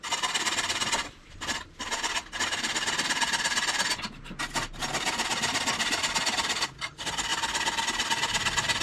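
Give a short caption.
An electric power tool's motor runs with a steady high whine in long stretches.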